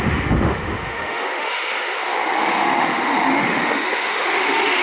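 Adelaide Metro A-City 4000 class electric train approaching: a rushing rail sound that grows gradually louder. Wind gusts on the microphone in the first second or so.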